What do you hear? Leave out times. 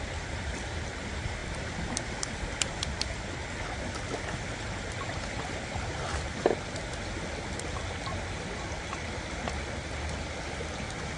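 A river flowing steadily over stones, with scattered sharp clicks and taps.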